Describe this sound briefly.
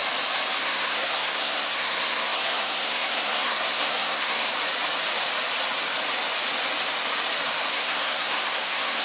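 Tall waterfall pouring down a steep rock face: a steady, loud rush of falling water.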